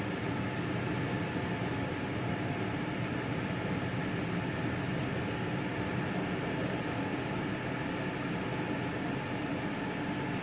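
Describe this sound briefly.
Car wash blower dryers running with a steady whoosh and an even hum.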